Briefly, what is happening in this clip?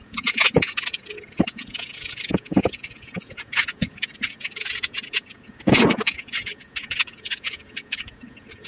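Steel bed frame parts being handled and fitted together: scattered clinks and knocks of metal rails and bolts, with a few louder knocks.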